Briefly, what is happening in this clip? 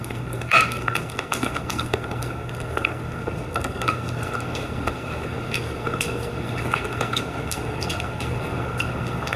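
A Shiba Inu gnawing a hand-held Petstages antler-style chew toy.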